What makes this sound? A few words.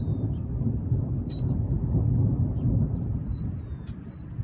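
thunder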